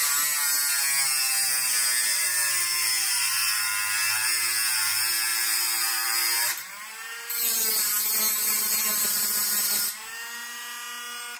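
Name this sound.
rotary tool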